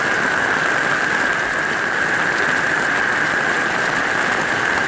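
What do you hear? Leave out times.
Heavy tropical downpour: a steady, loud hiss of rain falling on a dirt street, trees and roofs.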